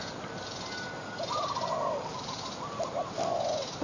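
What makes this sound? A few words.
dove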